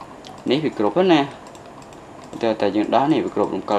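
A man's voice speaking in two short phrases, with a single sharp computer click right at the start.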